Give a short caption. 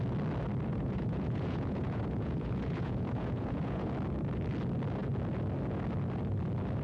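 Atomic bomb explosion on a newsreel soundtrack.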